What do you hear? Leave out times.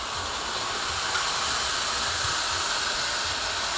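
HO-scale slot cars and a model train running on the layout: small electric motors and wheels rattling along the track.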